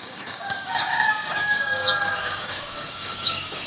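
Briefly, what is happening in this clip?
Tropical village ambience.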